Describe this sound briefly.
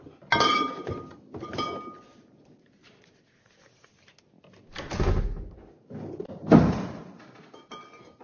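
Glass wine bottles being handled among cardboard boxes.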